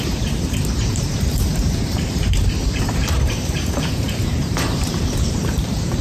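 Outdoor ambience: a steady low rumble with scattered faint chirps and a few sharp clicks, the loudest about two and a half seconds in.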